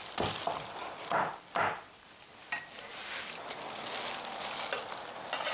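Cleaver chopping through a crisp-battered fried chicken breast onto a wooden chopping block: several sharp chops in the first two seconds, the last two the loudest.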